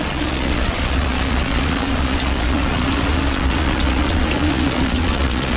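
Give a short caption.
Heavy rain falling steadily, a dense even hiss of downpour.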